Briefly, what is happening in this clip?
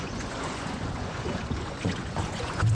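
Kayak paddle strokes dipping and splashing in slow creek water, with a few sharp knocks.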